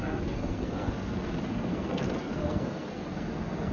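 Helicopter running: a steady, loud rumble and rush of noise, with faint voices underneath.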